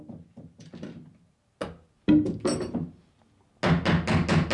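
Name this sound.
hammer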